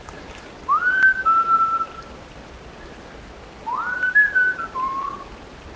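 Whistling: two short phrases, each a quick upward slide into a held note, the second stepping down lower at its end.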